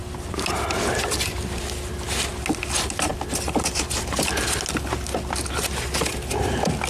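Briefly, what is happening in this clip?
Transmission control module wiring connector being unplugged by gloved hands: a run of small, irregular plastic clicks and rattles from the connector and its locking lever, with a faint steady hum underneath.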